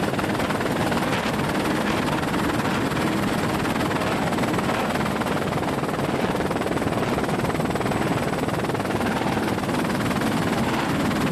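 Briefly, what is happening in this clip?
Loud, steady roar of a helicopter's rotor and turbine mixed with the engines of a Tullio Abbate offshore powerboat running flat out.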